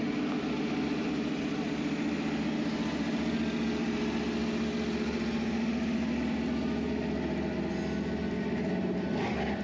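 A car engine idling steadily and close by, with a short sharp rise in the sound about nine seconds in.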